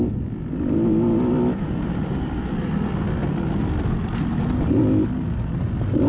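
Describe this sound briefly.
KTM XC-W dirt bike engine revving up and down in short bursts as the throttle is worked on and off.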